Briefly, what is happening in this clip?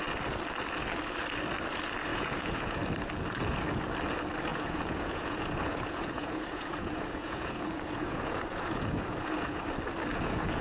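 Mountain bike rolling along a gravel dirt trail: a steady crunch and rattle from the tyres and bike, mixed with wind buffeting the microphone. A few sharp knocks come through from bumps.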